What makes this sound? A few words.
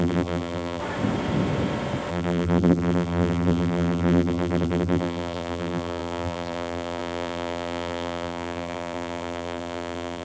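wind noise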